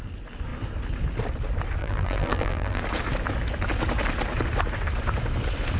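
Mountain bike riding fast down a rough trail: wind rumbling on the microphone under a dense, continuous rattle of small knocks from the bike and tyres on the ground. It gets louder about a second in.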